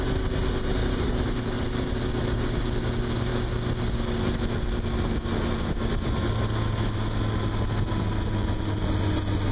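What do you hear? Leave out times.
Yamaha FJR1300's inline-four engine running at road speed under a steady rush of wind noise.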